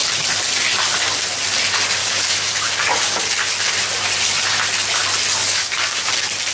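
Water pouring from a white PVC pipe into a catfish pond, a steady splashing rush, with a low steady hum underneath.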